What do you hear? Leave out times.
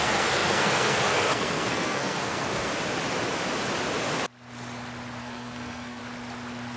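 Swollen, flooding creek rushing through rapids: a loud, steady rush of water that jumps in level now and then.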